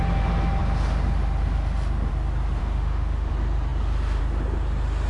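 Boat under way at speed: a steady low engine drone, with water rushing along the hull and wind buffeting the microphone.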